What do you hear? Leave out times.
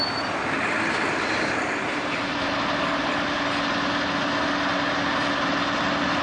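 Kenworth W900 semi trucks' diesel engines running steadily as the rigs pull out with flatbed trailers.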